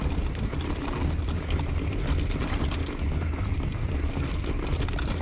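Mountain bike clattering and rattling over a rough, rocky trail at speed, with dense irregular knocks from the bike and a steady wind rumble on the microphone.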